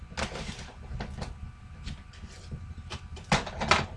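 Someone rummaging for a coloring book: small knocks, clicks and rustles of things being moved about, with a louder scraping shuffle about half a second in and another near the end.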